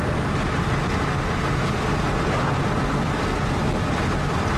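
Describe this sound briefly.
Steady engine and road noise heard inside the cabin of a moving car.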